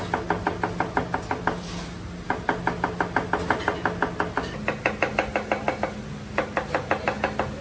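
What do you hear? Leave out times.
Kitchen knife chopping quickly on a plastic cutting board.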